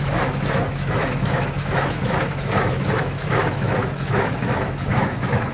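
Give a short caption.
Footsteps crunching on gravel.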